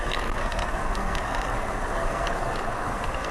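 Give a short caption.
Road vehicle noise: a steady low rumble with hiss, the sound of a car running along a road.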